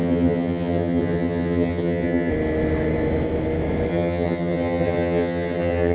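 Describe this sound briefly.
Vespa PK scooter's two-stroke single-cylinder engine running under way, heard close up with wind on the microphone. Its pitch holds steady between several sudden steps as it changes gear.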